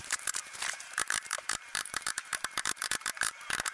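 Rapid hammer taps on an old screwdriver used as a drift, knocking a wheel-bearing race out of a front wheel hub: sharp metallic taps, about six a second, with the race coming out slowly.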